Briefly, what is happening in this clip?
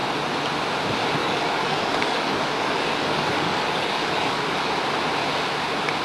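Steady, even rushing noise of ocean surf and wind.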